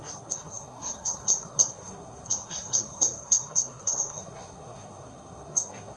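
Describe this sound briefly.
Small birds chirping.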